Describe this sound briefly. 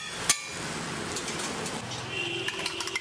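Metal spatula rapidly chopping and scraping egg on a flat iron griddle (tawa), a fast irregular clatter of metal striking metal.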